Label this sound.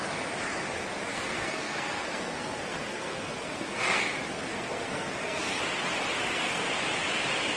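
stream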